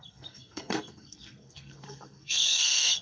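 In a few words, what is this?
squeak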